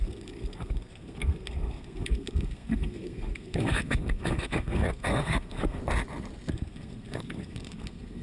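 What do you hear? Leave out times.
Underwater ambience picked up by a submerged camera.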